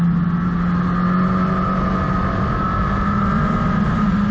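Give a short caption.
Motorcycle engine running under way, heard from the bike's own onboard camera.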